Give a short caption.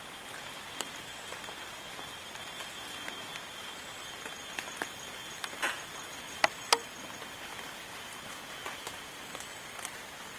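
Forest ambience.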